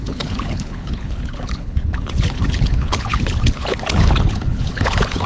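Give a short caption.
Wind buffeting the microphone with a steady low rumble.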